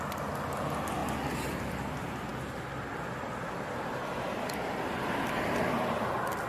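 Distant engine noise: a steady rushing rumble that swells a second or two in and again about three quarters of the way through, with a few faint light clicks.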